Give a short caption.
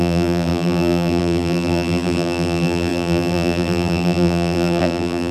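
Parked jet airliner running on the apron: a steady roar with a constant high-pitched whine over it.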